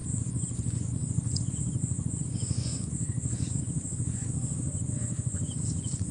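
A steady, high-pitched insect chorus drones without a break, over a low steady rumble and a few faint ticks.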